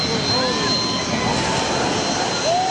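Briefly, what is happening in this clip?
Jet airliner on a low approach over the sea, its engines whining with a steady high tone under a wash of engine noise. A crowd of people are calling out and talking over it.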